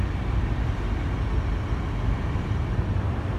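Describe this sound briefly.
Steady outdoor background noise in a car park: a low rumble under a broad hiss.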